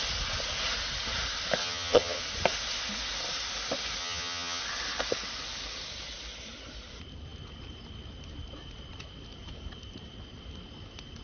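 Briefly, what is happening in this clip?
A wok of meat sizzling over a crackling wood campfire.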